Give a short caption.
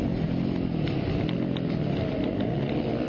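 Dirt bike engine heard close up from the bike itself, running hard at race pace, its pitch climbing and dropping again and again as the revs rise and fall.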